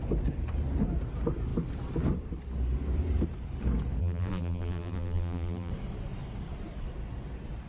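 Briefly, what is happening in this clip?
Engine and tyre rumble inside a Honda CR-V's cabin as it drives over a rough dirt and sand track.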